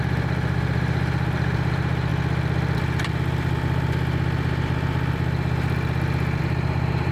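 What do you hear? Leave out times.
Wood-Mizer LX150 sawmill's engine running steadily.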